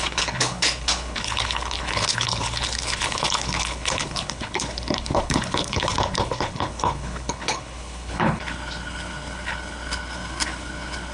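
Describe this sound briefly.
A utensil stirring and scraping batter in a glass mixing bowl, with many quick, irregular clicks and taps against the glass.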